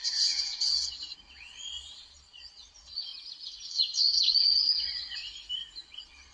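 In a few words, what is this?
bird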